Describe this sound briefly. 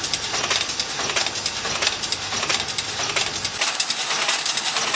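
Tinplate can-making machinery running.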